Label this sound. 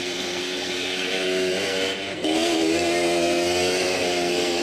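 ATV engine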